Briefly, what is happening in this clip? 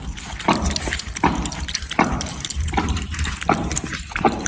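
A cat lapping milk from a bowl.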